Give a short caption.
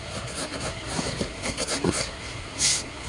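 Pencil sketching on paper: faint, short scratching strokes.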